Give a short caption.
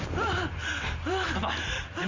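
Men gasping and making short, strained wordless cries of effort, with heavy breaths in between, as one man hauls another up over a balcony railing.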